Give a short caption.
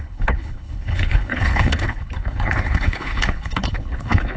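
A GoPro on a Border Collie picking up the dog nosing about in dry sticks and leaf litter, with two short spells of rustling.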